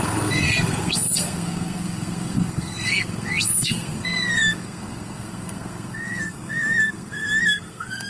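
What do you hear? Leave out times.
High-pitched animal calls in scattered groups: short chirping notes at a steady pitch, repeated several at a time, mixed with quick squeaks that sweep sharply upward.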